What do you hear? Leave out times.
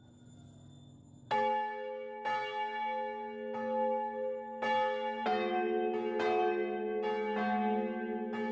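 The parish church's five swinging bells, the small, middle-small, noon, middle-large and large bell, heard up close in the belfry as they start ringing together.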